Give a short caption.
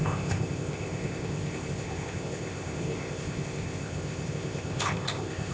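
Pan of braised rib stew boiling over a gas burner: a steady low roar with a few faint pops.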